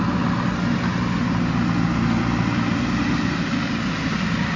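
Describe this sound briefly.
JCB backhoe loader's diesel engine running steadily under load as the machine pushes soil with its front bucket, growing gradually fainter as it moves off.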